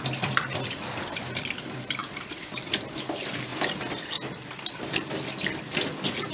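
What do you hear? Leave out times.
Tap water running and splashing onto a wet-dry vacuum's cloth filter in a stainless steel sink as it is rinsed and rubbed by hand, with scattered sharp knocks and splashes.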